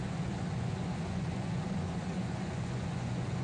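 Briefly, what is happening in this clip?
Steady drone of a light aircraft's piston engine and propeller heard from inside the cabin, loud and unchanging.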